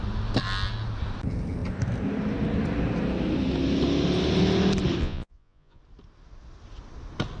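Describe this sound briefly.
Pro scooter wheels rolling over rough concrete: a steady rumble, with a hum under it that rises in pitch.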